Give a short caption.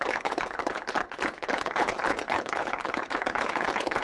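Audience applauding.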